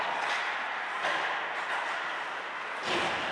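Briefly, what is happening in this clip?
Ice hockey being played in an indoor rink: a steady scrape of skates on the ice, with frequent sharp clacks and thuds of sticks and puck hitting each other and the boards, and scattered shouts from players.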